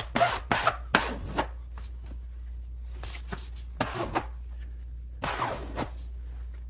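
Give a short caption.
A plastic wallpaper smoother and palms rubbing and scraping over abaca grasscloth wallpaper in short strokes, coming in clusters with pauses between, while wrinkles are worked out of a corner. A steady low hum runs underneath.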